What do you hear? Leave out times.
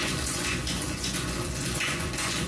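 Kitchen tap running into a stainless-steel sink while hands are rinsed under the stream.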